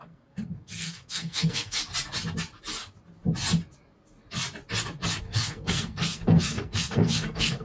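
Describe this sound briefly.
Screws being turned in by hand with a screwdriver into a car window regulator assembly.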